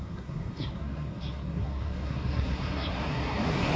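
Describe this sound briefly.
A SÜWEX electric multiple unit approaching on the track, its running noise growing steadily louder. A few short, high bird chirps sound over it.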